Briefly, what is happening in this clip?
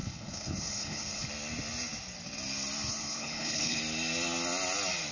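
Honda ATC250R three-wheeler's two-stroke single-cylinder engine being ridden, its revs rising and falling over and over.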